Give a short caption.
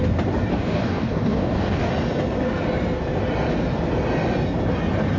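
Double-stack intermodal freight train rolling steadily past at a grade crossing, its wheels clicking over the rail joints in a continuous rumble.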